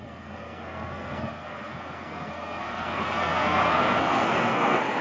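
Road train truck approaching and passing close by at highway speed, its engine and tyre roar growing steadily louder and loudest as the trailers go past near the end.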